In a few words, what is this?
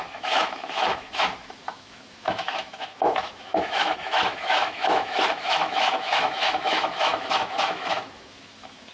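knife chopping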